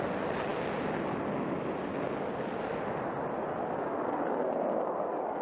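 Sukhoi Su-57 fighter's two jet engines at takeoff thrust as it rolls and lifts off: a loud, rough, steady rush of jet noise that swells slightly about five seconds in.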